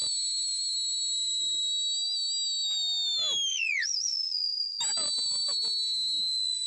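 Shrill whistle blown in two long blasts of several seconds each, each sliding down in pitch as it ends, with a warbling trill near the end.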